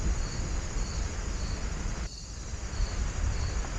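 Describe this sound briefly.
Outdoor background noise picked up by a trail camera's built-in microphone.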